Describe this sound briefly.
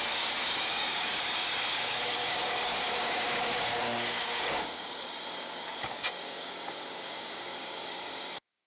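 Kitfox light aircraft's engine and propeller running steadily in flight, heard from inside the cabin over a loud rushing noise.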